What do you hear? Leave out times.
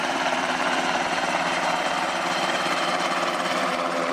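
UH-60 Black Hawk helicopter running, its rotor and twin turbine engines making a loud, steady din.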